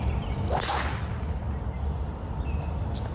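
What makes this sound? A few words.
golf club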